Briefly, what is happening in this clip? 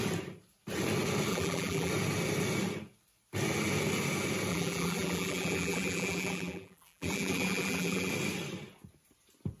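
Electric mini food chopper running in four short pulses.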